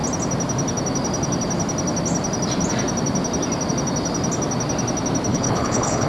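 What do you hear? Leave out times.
Insects trilling: a steady, fast, high pulsing with a wavering band just below it, and short high chirps dotted above.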